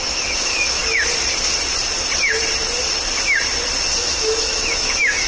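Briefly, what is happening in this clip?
Rainforest dawn ambience: a steady high drone of cicadas and crickets.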